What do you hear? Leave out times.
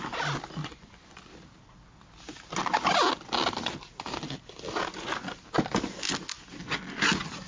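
Cardboard box of a large angle grinder being handled and opened: scraping, crinkling and rustling of the cardboard and its flaps.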